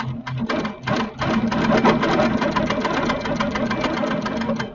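Sit-down longarm quilting machine stitching at a fast, even rate during free-motion feather quilting. It eases off briefly in the first second and stops abruptly at the very end.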